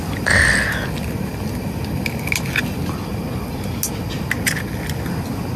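Meal-kit food packaging and containers being handled: a short rustle about half a second in, then a few light clicks and taps.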